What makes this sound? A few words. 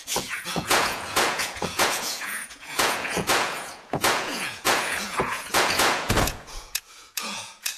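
impacts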